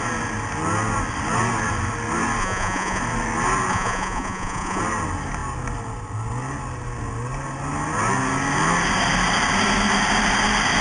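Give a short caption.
Snowmobile engine running while riding along a trail, its pitch rising and falling with the throttle.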